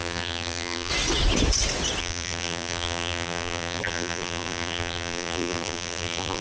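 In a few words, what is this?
fig gathering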